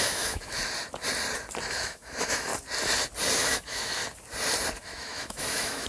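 Footsteps crunching on a stony gravel path at a walking pace, about two steps a second.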